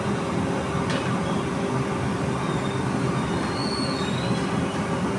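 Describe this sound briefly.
Loud, steady roar of commercial kitchen burners under large pots of boiling sugar syrup, with a few short metal clinks.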